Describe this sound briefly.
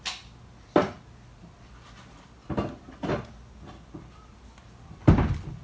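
Scattered knocks and clunks of kitchen clatter, about seven short hits at uneven intervals.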